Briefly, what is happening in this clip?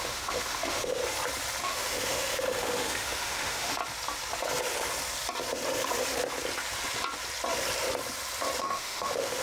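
Goat-head meat frying in hot oil with ginger-garlic paste in a metal pot, sizzling steadily while a metal spatula stirs it, scraping and knocking against the pot again and again.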